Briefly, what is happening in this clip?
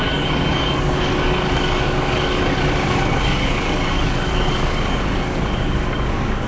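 Road traffic on a city street: buses and a truck running and passing, with a steady low engine hum throughout.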